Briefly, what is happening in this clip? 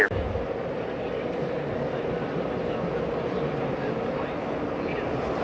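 Racetrack sound from a TV broadcast feed: a steady, noisy roar of stock-car engines.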